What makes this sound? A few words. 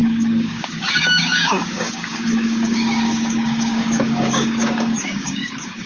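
power steering pump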